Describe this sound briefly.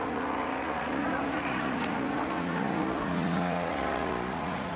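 Goodyear blimp's propeller engines droning as it passes low overhead.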